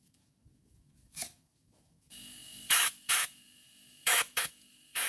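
Short hissing bursts of compressed air from an air blow gun, about seven in quick succession, over a faint steady hum. The air is blowing leaked engine oil out of a spark plug well whose plug tube seal is leaking.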